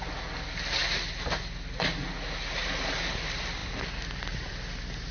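A proboscis monkey's body hitting the river water in one sharp splash about two seconds in, over a steady rush of lapping water and wind on the microphone; a smaller knock follows near the end.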